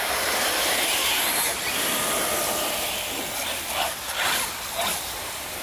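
Brushless electric 1/8-scale RC car driving over ground covered in dry leaves: tyres churning and scattering leaves, with a faint motor whine. It is loudest a second or two in, with a few short sharp rustles and knocks near the end.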